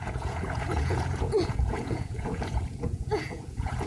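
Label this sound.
water splashing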